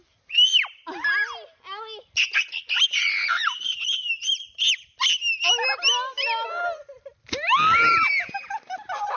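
Children shrieking and screaming in high voices as rubber bands are added around a watermelon. About seven seconds in, a single sharp crack as the watermelon bursts under the rubber bands, followed at once by a loud scream.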